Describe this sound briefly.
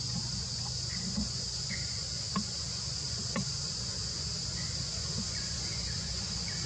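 Steady high-pitched insect chorus, an unbroken drone running under everything.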